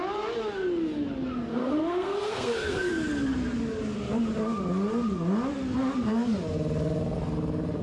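Stunt motorcycle engine revved hard, its pitch rising and falling again and again in quick swells. About three quarters of the way in it settles to a steady pitch.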